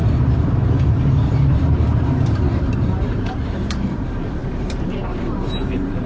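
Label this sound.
bus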